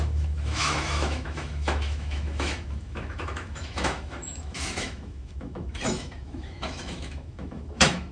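Scattered knocks and clanks of cage parts and clips being handled and fitted, the sharpest about eight seconds in, over a low hum that stops about two seconds in.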